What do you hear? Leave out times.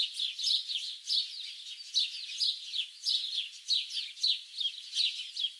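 Small birds chirping and twittering in a rapid, busy stream of high notes.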